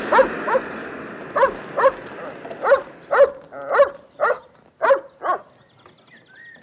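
A dog barking repeatedly, about two barks a second, a dozen or so in all. Under the first barks, the hissing fizz of firework rockets dies away.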